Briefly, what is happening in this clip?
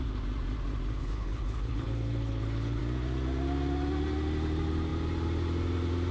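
Suzuki GSX-R1000's inline-four engine under way at moderate revs. Its pitch rises slowly and drops back a couple of times.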